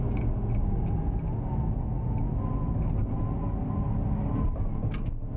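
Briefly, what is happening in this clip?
Alfa Romeo Alfasud 1.5 TI's flat-four engine, heard from inside the cabin, driven hard on track.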